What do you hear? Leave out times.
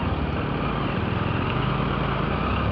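Motorcycle engine running while riding, its pitch rising and falling again and again as it speeds up and eases off, over a steady rush of wind on the microphone.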